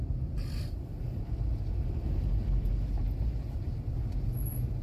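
Cabin noise of a car driving on a paved mountain road: a steady low rumble of engine and tyres, with a brief hiss just under a second in.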